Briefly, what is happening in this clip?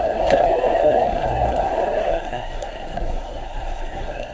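Underwater sound picked up by a camera in its waterproof housing: a steady, muffled rush of moving water with gurgling.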